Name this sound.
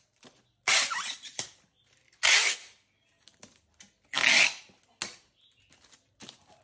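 packing tape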